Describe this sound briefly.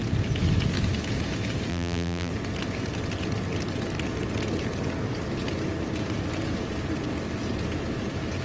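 Steady fine patter of wind-driven snow, with many small ticks over a soft hiss.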